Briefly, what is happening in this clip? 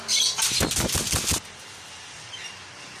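Blue-and-gold macaw flapping its wings while gripping its perch.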